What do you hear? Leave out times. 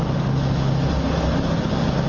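Rans S-6S Coyote II light aircraft's engine and propeller droning steadily in cruise, heard from inside the cockpit as a low, even engine hum under rushing air.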